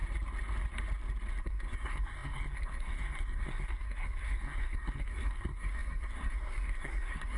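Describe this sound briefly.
Mountain bike riding a dirt forest trail, heard through a handlebar-mounted camera in a sealed waterproof housing: a continuous heavy low rumble of vibration and tyre noise on the dirt.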